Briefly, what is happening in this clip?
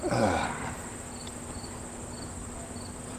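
Insects calling steadily.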